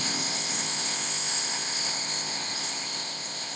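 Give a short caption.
Syma S33 coaxial RC helicopter in flight: the high whine of its battery-powered electric motors and the whirr of its rotors, slowly rising and falling in pitch as the throttle changes.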